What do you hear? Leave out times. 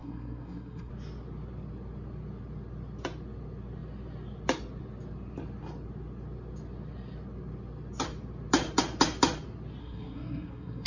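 A metal spoon stirring butter sauce in a stainless steel saucepan, clinking against the pan in scattered sharp taps.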